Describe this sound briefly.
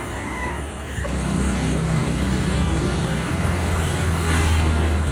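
Street traffic noise with a motor vehicle engine running close by.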